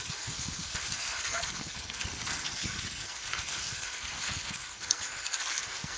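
Bicycle tyres rolling through wet snow slush and mud, a steady noisy sound over an uneven low rumble.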